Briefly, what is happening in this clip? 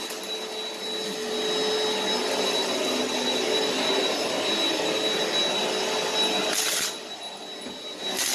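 Upright bagless vacuum cleaner running on carpet: a steady motor whine over the rush of suction, with a dense crunch of small debris crackling up through the brush roll. The sound swells and dips as the cleaner is pushed back and forth.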